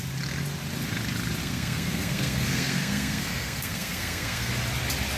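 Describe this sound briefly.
Heavy rain falling steadily, an even hiss with a low steady hum underneath.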